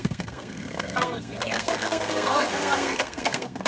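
Two Drain Fafnir Beyblade Burst tops ripped off a string launcher and a light launcher into a clear plastic stadium, a sharp clack at the launch, then spinning, scraping and clashing with a dense rattle, and another loud hit near the end.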